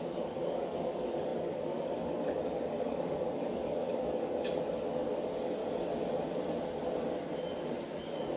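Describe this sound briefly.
Steady rushing noise of a running forge, even and unbroken.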